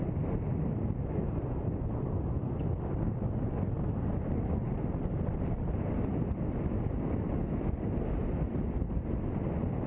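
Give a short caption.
Steady rush of wind buffeting the microphone of a camera on a moving motorcycle, with the motorcycle's engine and road noise underneath.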